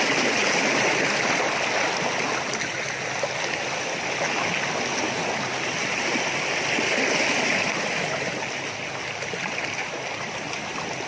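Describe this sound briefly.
Small sea waves washing against shore rocks.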